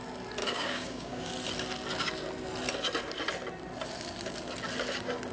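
Food frying in a pan, sizzling, with a utensil scraping and clicking against the pan.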